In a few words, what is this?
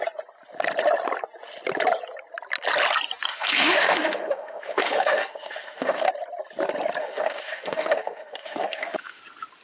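water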